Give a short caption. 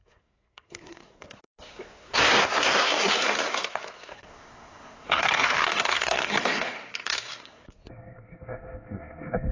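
A car tyre rolling over and crushing small objects: crunching and cracking.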